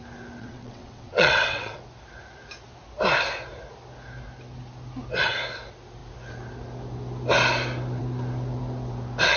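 Sharp, forceful exhales from a person swinging a sledgehammer around the body in a circle, five times, about two seconds apart, one breath per swing. A faint steady low hum runs beneath.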